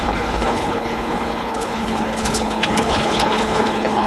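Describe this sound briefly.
Land Rover Discovery 1's Rover V8 engine heard from inside the cabin, driving steadily over gravel.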